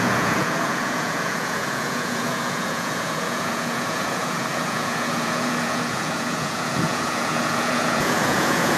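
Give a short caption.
Steady whir and rush of air from an electric fan in a painting machine, over a steady background hum.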